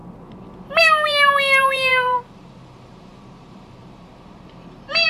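A cat meowing: one long meow falling in pitch about half a second in, then a short meow near the end.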